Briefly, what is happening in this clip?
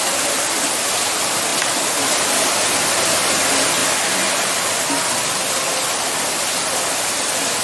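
Heavy rain falling, with storm runoff rushing down a hillside channel: a steady, dense hiss.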